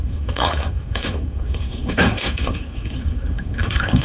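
Crinkling and crackling of a Miniverse toy capsule's wrapping as it is peeled off by hand: scattered sharp crackles, a few about a second in, a loud cluster around the middle, and more near the end.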